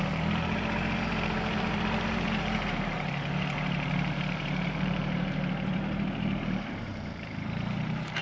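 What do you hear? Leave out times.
Yanmar AF-16 compact tractor's diesel engine running steadily while pulling a two-disc reversible disc plough through dry soil.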